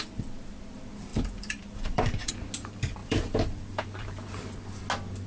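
Hand wire strippers clicking and clacking as they are worked on a battery lead's insulation: about seven sharp snaps spread over a few seconds, over a faint steady low hum.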